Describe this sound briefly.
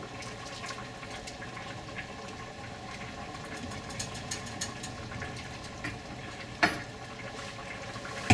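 Hot chicken stock being ladled from a pot into a small blender jar: liquid pouring and splashing with light clinks of the ladle, over a steady background hum.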